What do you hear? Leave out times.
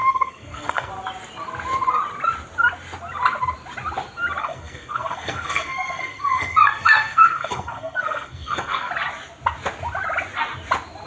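A flock of domestic turkeys calling.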